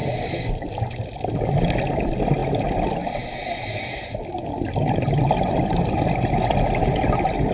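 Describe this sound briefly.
Scuba diver breathing through a regulator underwater: bubbling exhaust that swells and fades, broken by five short hisses as the regulator delivers air on each inhale.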